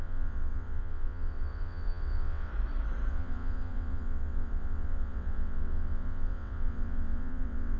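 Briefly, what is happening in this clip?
Steady low rumble of a running vehicle, heard muffled through cloth.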